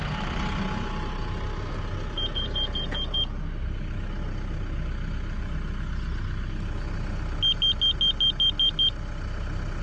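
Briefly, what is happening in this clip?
Laser grade receiver on a grade rod beeping in runs of rapid, evenly spaced high beeps during a grade check.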